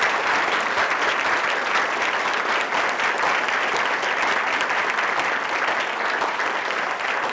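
Audience applauding at length after a reading, a dense steady clapping that thins a little near the end.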